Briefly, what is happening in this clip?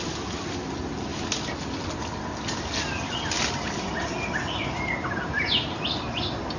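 Bird chirping.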